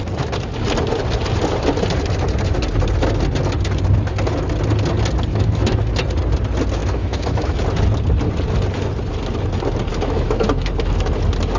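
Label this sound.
wind noise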